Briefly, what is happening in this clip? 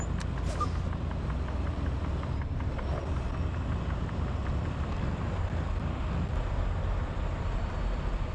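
Semi-truck's diesel engine running at low revs as the tractor-trailer creeps forward during docking, a steady low rumble heard from inside the cab.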